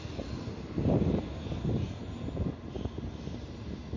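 N700 series Shinkansen pulling out of a station and gathering speed as its cars pass close by: a continuous rushing running noise with uneven low rumbles that swell and fade.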